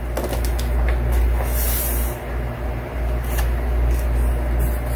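Pages of a hardback picture book being turned and handled: a short paper swish about two seconds in, and several light taps and clicks from the pages and cover, over a steady low hum.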